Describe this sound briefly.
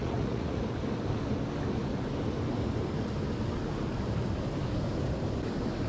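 Steady rushing of a fast-flowing mountain trout stream, an even roar of water.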